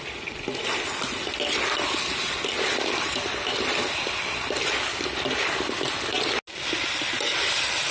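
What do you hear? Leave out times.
Battered chicken pieces and pineapple sizzling in sauce in a wok while being stirred and tossed, the utensil scraping and clicking against the metal.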